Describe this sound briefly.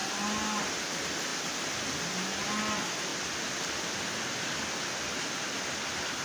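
Shallow stream flowing over stones, a steady rush of water.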